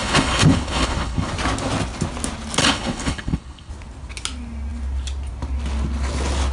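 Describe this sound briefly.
A knife slitting the packing tape on a cardboard box, with scraping and tearing of tape and irregular knocks and rustles as the cardboard flaps are handled and pulled open.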